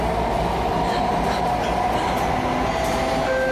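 SMRT C830 metro train running between stations, heard from inside the carriage: a steady rumble from the wheels and running gear with a steady whine above it. A second, lower whine joins near the end.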